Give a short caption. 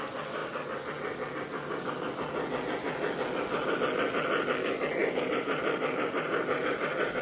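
K-Line O-scale steam locomotive running at speed on three-rail track. Its onboard sound system, fitted with an upgraded speaker, gives a fast, even steam chuffing over the rumble of the wheels on the rails.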